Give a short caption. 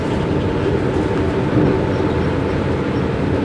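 Regional diesel railcar running at speed, heard from inside the carriage: steady rolling and engine noise with a humming tone.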